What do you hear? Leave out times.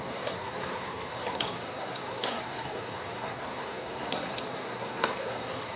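Rohu fish-roe fritters shallow-frying in hot oil in an aluminium kadai: a faint steady sizzle with scattered small pops and clicks as they are turned with a metal spatula.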